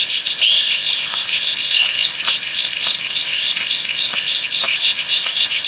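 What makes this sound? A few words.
animal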